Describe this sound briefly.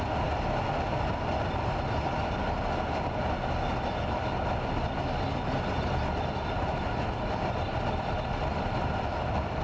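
Steady rush of wind and road noise from a TVS Ntorq 125 scooter ridden at highway speed, about 65 to 90 km/h, with its single-cylinder engine running under it.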